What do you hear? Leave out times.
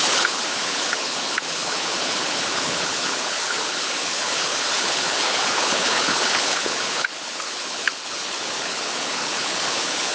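Hurricane-force wind and driving rain in a hurricane eyewall, a loud, continuous rushing that swells and eases with the gusts.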